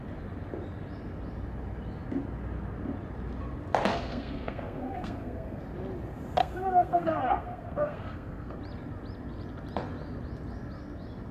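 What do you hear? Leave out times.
A sharp crack of a bat meeting a pitched baseball.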